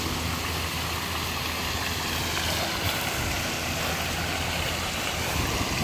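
Steady outdoor background noise: an even hiss over a faint low hum, with no distinct events.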